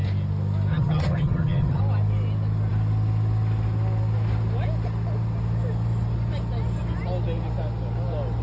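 Small vehicle engine running steadily as a low hum, with people talking faintly over it.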